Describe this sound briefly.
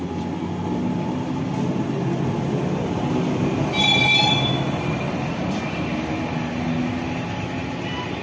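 Horn of the Czechoslovak E 499.0 'Bobina' electric locomotive.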